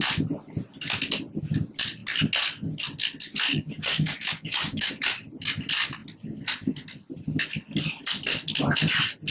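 Plastic 3x3 Rubik's Cube layers clicking and clacking as they are turned rapidly one-handed in a speedsolve: quick irregular runs of sharp clicks with brief pauses between them.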